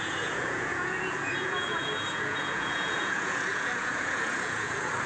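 Steady street traffic noise from motor scooters and auto-rickshaws running along the road. It starts just after a brief dropout at the very beginning.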